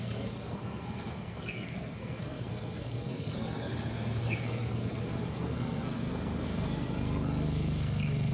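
Steady hum of a motor vehicle engine, growing louder toward the end, with three short falling bird chirps spread through it.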